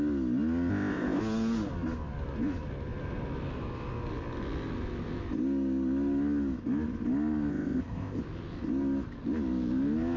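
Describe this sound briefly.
Yamaha YZ250 two-stroke dirt bike engine heard from the rider's seat, revving up and down in bursts of throttle on a trail ride, with steadier stretches between.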